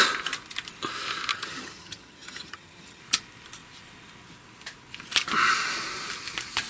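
Plastic parts of a Generation Toy Gravity Builder Mixer transforming robot toy clicking and rattling as they are handled and forced into position. A sharp click comes right at the start, single clicks follow about three and five seconds in, and a short rustle of handling comes just after the second of these.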